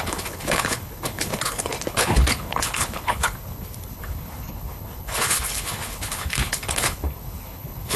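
Plastic food packets crinkling and rustling as they are handled on a kitchen counter, with scattered light clicks and a soft thump about two and a half seconds in.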